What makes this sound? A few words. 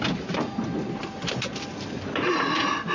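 voice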